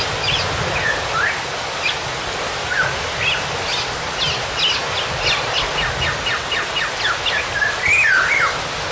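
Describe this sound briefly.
Birds calling with short rising whistles and chirps over a steady rush of water.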